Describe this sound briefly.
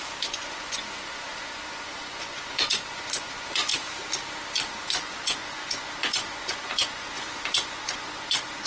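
An LED flashlight crushed slowly in a homemade bottle-jack hydraulic press gives off scattered, irregular sharp clicks and cracks.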